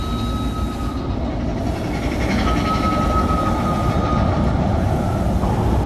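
Big Thunder Mountain mine-train roller coaster running along its track, with a high steady squeal near the start and again in the middle.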